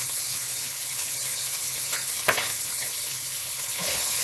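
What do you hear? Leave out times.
Vegetables sizzling in a frying pan.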